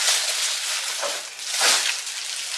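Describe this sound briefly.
Thin plastic bag rustling and crinkling as it is pulled open and lifted.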